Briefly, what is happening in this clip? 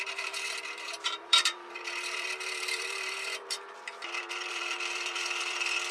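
A hand file rasping at the small bead of weld that holds a stainless steel nut to an exhaust tab, in long strokes with short breaks.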